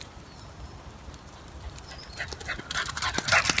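A dog panting and moving on a wet track, faint at first and growing louder over the last second or two as irregular short clicks and rustles.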